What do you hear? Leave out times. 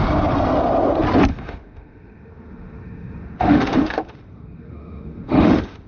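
Arrma Mojave brushless RC truck driving fast, heard from a camera mounted on its side.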